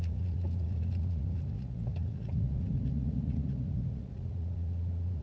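Engine and road rumble inside a moving car's cabin, a steady low drone that shifts up in pitch for a moment about halfway through.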